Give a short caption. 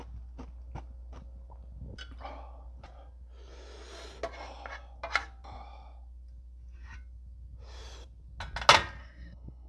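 Close-miked chewing and mouth sounds of someone eating stir-fried instant noodles.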